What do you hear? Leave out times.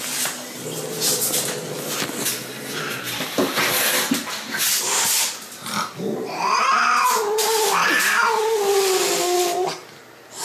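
A domestic cat meowing and yowling in several drawn-out calls that rise and fall in pitch. A few sharp knocks come between the calls.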